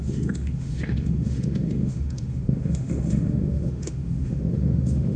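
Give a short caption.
A Maine Coon cat licks and grooms a kitten's head close to the microphone: soft wet tongue clicks and rasps over a steady low rumble of purring.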